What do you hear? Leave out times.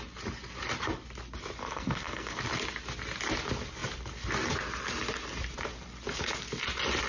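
Yellow paper padded mailer being slit with a knife and torn open by hand, the paper crinkling and ripping.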